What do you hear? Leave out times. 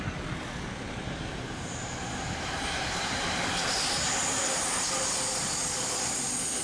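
EF64 1000-series electric locomotive hauling a 205-series commuter EMU.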